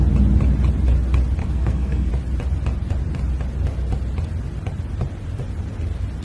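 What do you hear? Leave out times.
Small metal wire whisk stirring paint in a ceramic ramekin.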